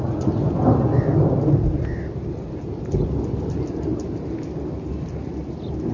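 Rolling thunder from a monsoon storm: a long, low rumble that swells to its loudest about a second in, then trails off into a steadier rumble. Rain falls throughout.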